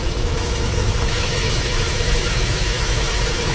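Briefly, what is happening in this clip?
Kebabs and masala sizzling steadily in a pot as they are fried down (bhuna), with a low steady hum underneath.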